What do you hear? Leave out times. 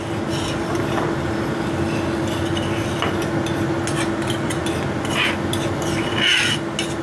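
A spoon scraping and clinking against cookware as ground spice paste is scraped out of the mortar.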